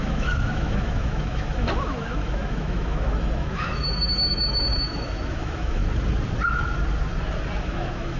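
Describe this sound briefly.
Street traffic with a steady low engine rumble, and passers-by talking indistinctly close by. A few brief thin high squeals sound now and then.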